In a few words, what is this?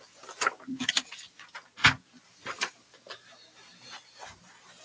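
handling noise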